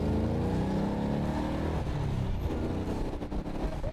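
1969 Dodge Charger's engine accelerating hard, heard from inside the cabin, its pitch rising steadily through the first couple of seconds. A short shout comes near the end.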